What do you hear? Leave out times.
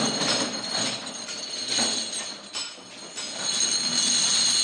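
Metal motorcycle brake shoes clattering and clinking against one another.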